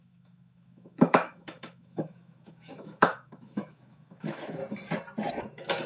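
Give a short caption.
Homemade manual sheet metal brake being worked by hand to bend 1/8-inch steel plate: separate metal clanks and knocks as the clamp bar and bending leaf move, ending in a quick cluster of clanks with a high metallic ring.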